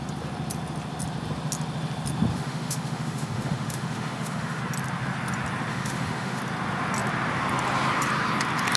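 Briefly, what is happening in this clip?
Outdoor traffic ambience.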